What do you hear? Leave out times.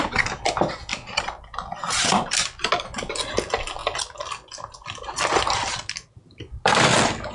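Cardboard of a Topps Chrome Sapphire Edition trading-card box being torn open.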